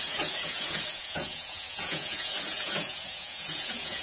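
Onions, tomatoes and green chillies sizzling in hot oil in an aluminium pressure cooker, stirred with a steel ladle: a steady frying hiss with a few scrapes of the ladle against the pot.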